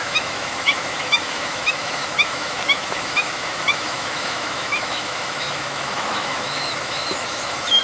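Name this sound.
birds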